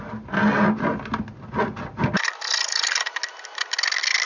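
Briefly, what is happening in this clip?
Hacksaw blade cutting through a plastic bucket's wall in repeated back-and-forth strokes.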